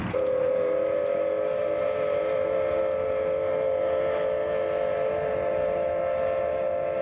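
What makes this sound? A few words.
steam whistle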